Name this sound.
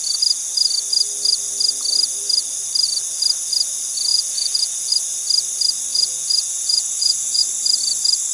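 cricket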